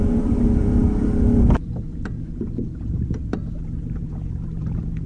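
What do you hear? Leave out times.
A bass boat drifting on the water.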